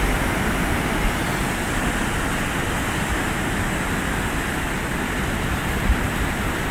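Heavy ocean surf breaking and washing up the beach, a steady rushing noise, with two brief low bumps about a second in and near the end.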